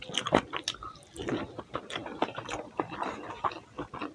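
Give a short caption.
A person chewing and biting food close to the microphone: a dense, irregular run of small clicks and crunches.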